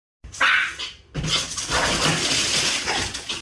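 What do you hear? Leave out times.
A small fluffy dog barking in short bursts, with several abrupt cuts in between.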